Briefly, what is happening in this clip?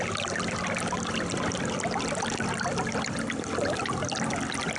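River water trickling and babbling, a steady rush of flowing water with many small splashing ticks.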